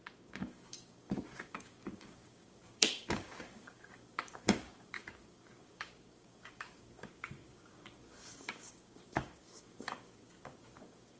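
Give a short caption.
Giant fork and large spoon clinking and knocking against a plate of pasta: irregular sharp clinks with short quiet gaps, a few of them louder.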